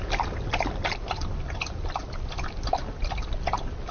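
A dog lapping water from a plastic bowl: a steady run of quick, wet laps, about three a second.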